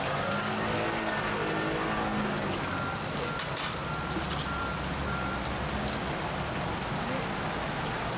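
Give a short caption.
Busy street ambience: steady traffic noise with background voices, and a few sharp clicks.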